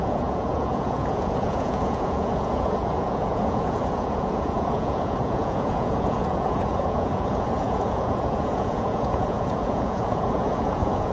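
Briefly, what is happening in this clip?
Steady rush of churning white water at the foot of a fish ladder.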